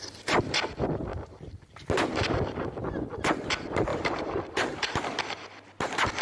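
Thunderbolt 25-shot barrage firework cake firing: about ten sharp, loud bangs as shells launch and burst, unevenly spaced at a slow pace, some in close pairs.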